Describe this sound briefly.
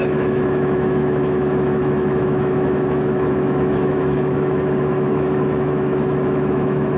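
Inside an MCI D4500CL coach cruising on the highway: the Cummins ISM diesel and Allison transmission drone steadily under tyre and road noise, holding one even pitch.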